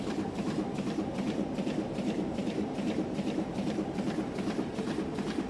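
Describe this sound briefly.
Rotary-hob plastic T-shirt bag making machine running at production speed.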